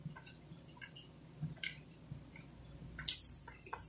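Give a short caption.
A man chewing pizza.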